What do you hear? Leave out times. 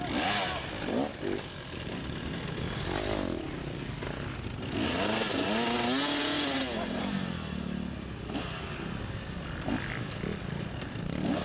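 Vehicle engine running and revving, its pitch rising and falling again and again.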